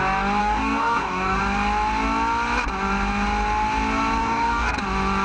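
A car engine accelerating hard through the gears: its pitch climbs steadily, then drops at an upshift about a second in and again about four and a half seconds in.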